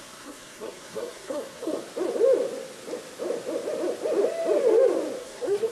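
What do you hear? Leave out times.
Barred owls hooting.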